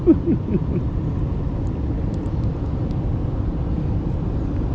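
Steady low outdoor rumble with no clear source. A short falling vocal sound comes in the first second.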